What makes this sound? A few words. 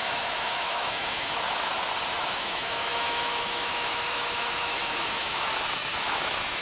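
chainsaw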